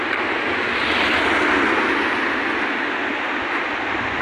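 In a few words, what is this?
river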